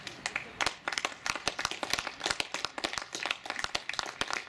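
A small group of people clapping: scattered hand claps that grow denser about a second in.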